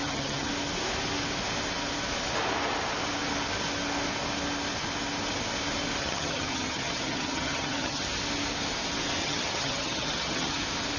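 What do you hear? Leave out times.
Thermal cutting torch on a Kaltenbach WBZ 1500 plate profiling machine cutting through steel plate: a steady, loud hiss with a constant hum underneath.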